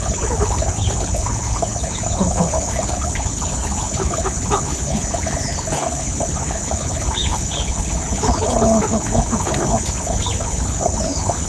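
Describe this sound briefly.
Chickens clucking softly now and then as they forage, with a few brief high falling chirps. A steady high-pitched hiss runs underneath.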